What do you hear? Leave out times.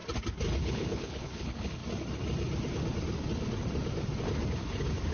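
The four-cylinder de Havilland Gipsy Major engine of a DH.82A Tiger Moth biplane running at low power, heard from the open cockpit.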